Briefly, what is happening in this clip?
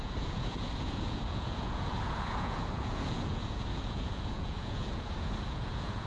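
A car driving at steady speed: a constant rush of tyre and wind noise, heaviest in the low end.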